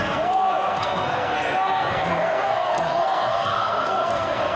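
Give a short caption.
Basketball dribbled on a hardwood gym floor during a youth game, with players' and spectators' voices echoing in the large hall. Three short, high referee whistle blasts sound at intervals.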